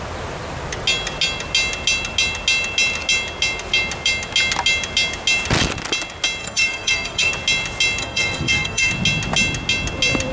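Railroad crossing bell starting to ring about a second in, striking evenly about three times a second as the crossing signals activate. Near the end the low rumble of an approaching train builds under the bell.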